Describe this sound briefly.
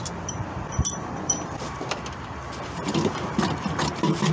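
Hand tools clinking and tapping on metal around a car engine as the intake manifold's bolts are undone, with scattered sharp clicks throughout.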